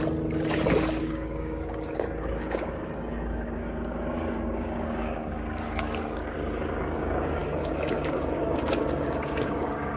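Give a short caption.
Water sloshing and splashing in a shallow plastic kiddie pool as a small dog wades after a ball and a person's feet move through the water.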